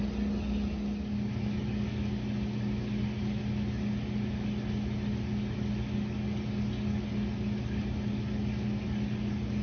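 Steady electric hum of an aquarium pump running a bubbling larval kreisel, with a second, lower hum tone joining about half a second in.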